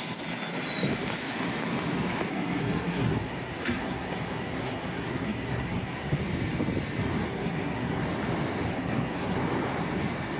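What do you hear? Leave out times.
Long Island Rail Road M7 electric train braking to a stop at the platform.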